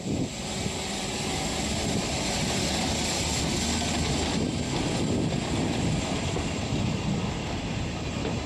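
Rhaetian Railway Ge 2/2 161 electric locomotive passing close by with vintage carriages behind it: a steady running noise of the locomotive and wheels on the rails.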